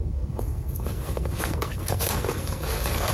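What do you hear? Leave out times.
Footsteps crunching in snow, with twigs and spruce branches crackling and brushing as someone pushes through brush.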